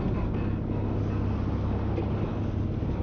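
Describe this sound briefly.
Rushing wind buffeting the microphone and sea water rushing along the hull of an Oyster 485 sailing yacht under way in open ocean swell, with a steady low drone from the yacht's engine, which is running for motor sailing.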